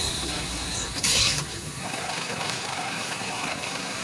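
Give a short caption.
Engine and road noise of a van on the move, heard from inside as a passenger rides along.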